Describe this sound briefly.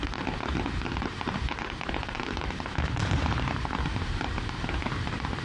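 Aerial fireworks display.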